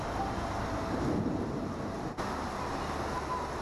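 Heavy rain pouring down, a steady loud hiss, with a brief break about halfway through before it carries on.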